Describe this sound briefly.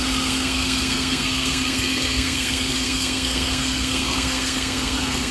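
Steady machine hum on one constant low note, with no change in level.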